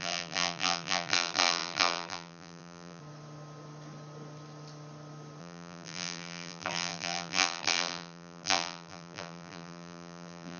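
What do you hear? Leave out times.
Screw gun driving screws through a wooden head jamb into the jamb leg.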